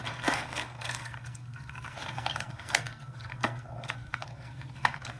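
Scattered light clicks and taps of a doll being worked free of its plastic and cardboard packaging, over a low steady hum.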